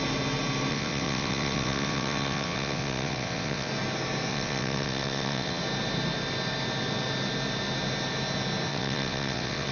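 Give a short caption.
Matsuura H.Plus-405 horizontal machining center running: a steady mechanical hum with several thin whining tones.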